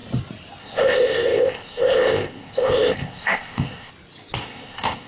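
A goat making short, low grunts, roughly one a second, then a few sharp clicks in the second half.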